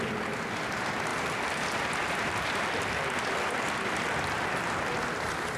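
Audience applauding steadily, the clapping easing off near the end.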